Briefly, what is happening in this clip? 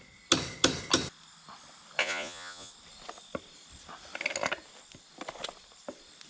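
Ratchet wrench clicking as it tightens the nut on a gate hinge bolt.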